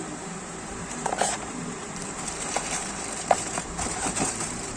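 Handling noise from an action camera and its packaging: scattered light clicks, taps and a brief crackle, the sharpest click about three and a half seconds in, over a steady background hum.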